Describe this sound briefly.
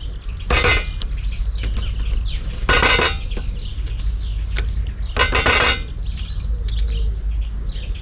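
Great spotted woodpecker pecking at a feeder: sharp, irregularly spaced clinking knocks, some in quick runs of two or three, with birds chirping faintly in the background.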